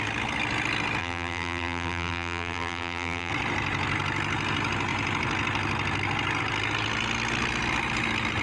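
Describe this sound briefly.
Wooden fishing boat's inboard engine running steadily under way.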